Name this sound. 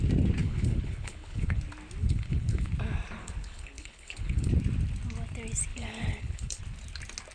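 water trickle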